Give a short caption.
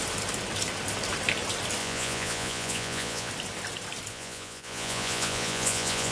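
Steady rain falling on wet stone steps and leafy plants: a dense hiss with many sharp ticks of single drops.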